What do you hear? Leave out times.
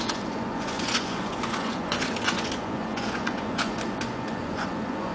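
Serrated stainless-steel jalapeño corer twisting and scraping inside a raw jalapeño, giving irregular crisp scrapes and crunches as it cuts out the ribs and seeds.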